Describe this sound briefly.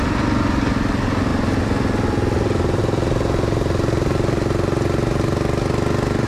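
Kawasaki KLR 650's single-cylinder four-stroke engine running under way on a gravel road, heard from on the bike.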